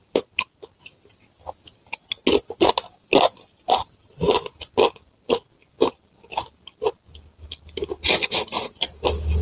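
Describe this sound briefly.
Close-miked eating sounds.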